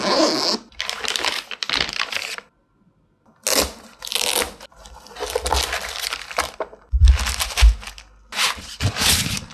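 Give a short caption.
Unboxing handling sounds in irregular bursts.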